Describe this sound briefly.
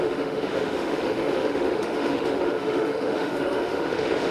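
Steady rush of wind and tyre noise from a bicycle on the move, picked up by a camera mounted low on the bike.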